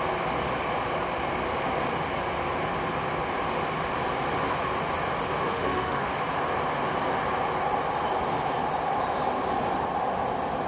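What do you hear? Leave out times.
Jakarta MRT electric train running between stations, heard from inside the car by the doors: a steady rumble and rushing of wheels on rails that holds even throughout.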